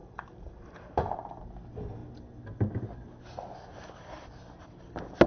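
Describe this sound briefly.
Handling noise from a camera being picked up, carried and set down on a countertop: a string of knocks and rubbing.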